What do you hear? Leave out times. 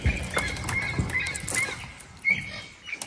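Wild birds calling over and over in short, repeated notes, with scattered clicks and knocks among them.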